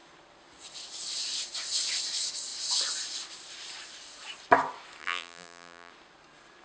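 A soft, dry rustle as tapioca starch is sprinkled and spread by a gloved hand over a silicone pastry mat. About four and a half seconds in comes a dull thump as the ball of gluten-free dough is put down on the mat, with a lighter knock just after.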